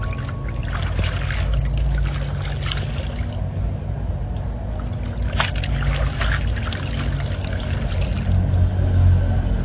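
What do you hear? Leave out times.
Clothes being hand-washed in a plastic basin of water: irregular splashing and sloshing as garments are swished, lifted and wrung, with water streaming and dripping back into the basin, over a low steady rumble.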